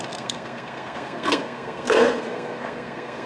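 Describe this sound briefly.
Irregular metal clinks, knocks and scrapes as a replacement microwave-oven magnetron is set into the oven's sheet-metal chassis and fastened in place with a screwdriver and nut driver.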